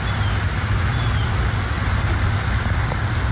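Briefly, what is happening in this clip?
Pond ambience: a steady rush of falling water from a fountain under a low rumble.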